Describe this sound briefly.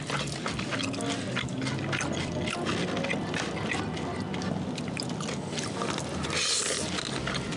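Close-miked eating with chopsticks: wet chewing and mouth clicks.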